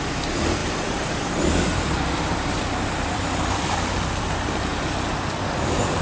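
Street traffic noise, with the low rumble of a car engine running close by that grows stronger about one and a half seconds in.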